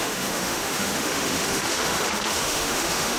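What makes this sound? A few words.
jet bridge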